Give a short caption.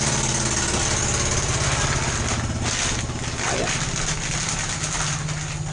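Clear plastic bag crinkling and rustling as a spinning reel is handled inside it.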